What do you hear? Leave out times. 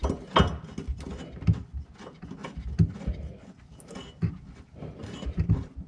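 A hand ratchet wrench clicks rapidly as a nut is worked off a rear subframe mount.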